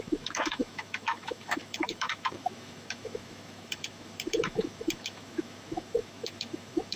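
Computer mouse scroll wheel clicking in quick runs, about six or seven ticks a second in the run near the end, with soft low taps in between.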